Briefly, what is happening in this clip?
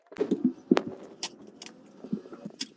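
Hard plastic computer-case parts being handled and set down on a tabletop: a run of sharp clicks and knocks.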